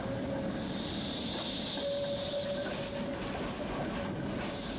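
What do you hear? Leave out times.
Trams running past close by on street track: wheels clicking over rail joints, with a pitched whine that comes and goes.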